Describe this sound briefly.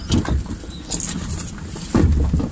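Domestic pigeons cooing and flapping their wings in sudden bursts, with many short, high chirps repeating throughout.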